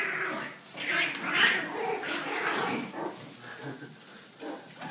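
Puppies whining, a run of thin cries over the first three seconds that grows quieter after.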